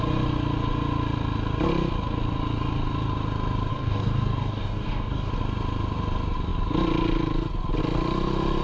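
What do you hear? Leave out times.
Sport quad's engine running under way on a dirt trail, its revs rising and falling with throttle and gear changes.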